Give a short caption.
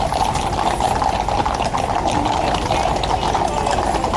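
Hooves of a mounted troop of Household Cavalry horses clip-clopping on the road, many hoofbeats overlapping in a steady, continuous patter.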